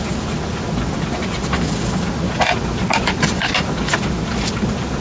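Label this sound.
board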